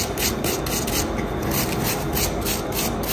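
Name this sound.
wire brush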